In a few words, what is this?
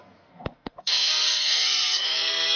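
power tool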